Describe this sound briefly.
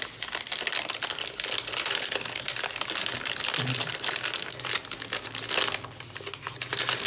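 Plastic wrapper of a chocolate ice cream bar crinkling and crackling as it is handled, torn open and peeled back off the bar.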